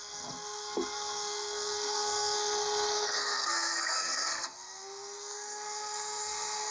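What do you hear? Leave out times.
Cordless Dremel-type rotary tool with a small grinding stone cutting through the metal axles of a die-cast toy car held in a vise: a high motor whine with a hissing grind, in several passes that each build in loudness, briefly dip, and start again.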